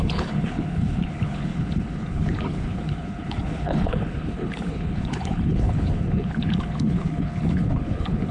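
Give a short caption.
Wind noise and the low rumble of a small fishing boat at sea, with scattered knocks and clicks on the boat.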